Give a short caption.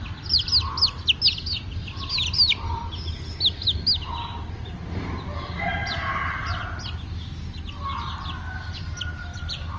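A flock of young chickens peeping.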